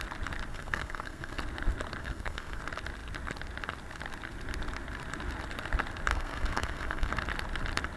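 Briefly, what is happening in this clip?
Snowboard sliding through snow close to the camera.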